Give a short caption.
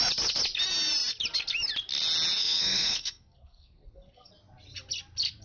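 Male streaked weaver (manyar) singing in two bouts.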